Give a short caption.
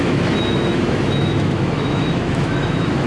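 Steady, dense street-traffic noise from a busy road, with voices in the background.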